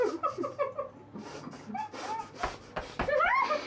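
Stifled, muffled laughter and breathy exhales through the nose from people with mouths stuffed full of marshmallows, with a short rising squeal about three seconds in.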